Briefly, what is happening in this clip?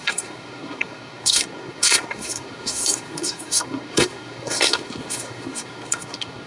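Intermittent rustling and crinkling of a paper envelope and plastic packaging being handled by gloved hands.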